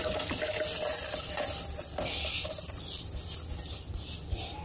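Plantain slices, dried fruit and nuts sliding off a metal bowl into a blender jar, with a few sharp knocks, then sesame seeds pouring in with a light hiss that fades.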